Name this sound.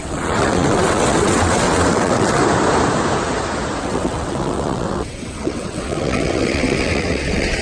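ocean waves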